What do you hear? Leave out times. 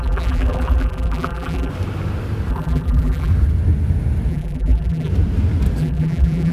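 Car cabin noise while driving.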